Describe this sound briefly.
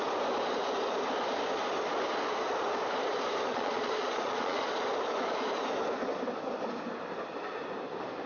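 Amtrak passenger train led by two P42DC diesel locomotives passing close at speed.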